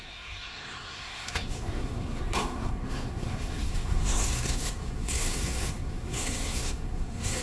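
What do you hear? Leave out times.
Electric hair clipper buzzing steadily close to the microphone.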